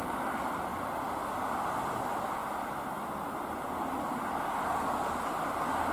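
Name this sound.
light aircraft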